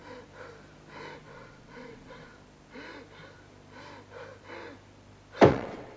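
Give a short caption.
A man panting and gasping hard, short harsh breaths one after another.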